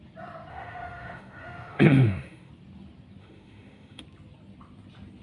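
A rooster crowing once: a drawn-out pitched call that ends in a loud falling note about one and a half seconds in.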